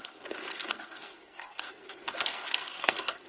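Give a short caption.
Dry leaves and twigs crackling and rustling in irregular bursts, with a few sharp clicks and snaps, as a trophy is picked up and moved about on the forest floor.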